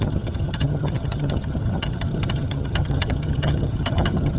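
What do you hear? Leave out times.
Riding noise from a city bike in motion: a steady rush of wind and road noise on the phone's microphone, with frequent small rattles and knocks from the bike over the street.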